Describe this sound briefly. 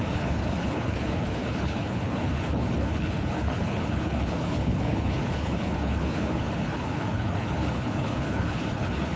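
Steady engine and road rumble heard inside a bus cruising at highway speed, with a few faint steady tones over a continuous low roar.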